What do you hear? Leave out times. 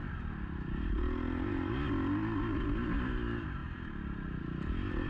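Husqvarna enduro dirt bike engine, heard on board, revving up and down again and again as the rider works the throttle and gears along a trail, with brief lulls where the throttle is closed.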